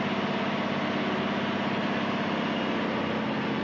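Diesel engine of a DAF XF 530 truck, a PACCAR MX-13 straight-six, running steadily at low speed, heard from outside the cab by the driver's door. A low, even drone with a fast regular pulse.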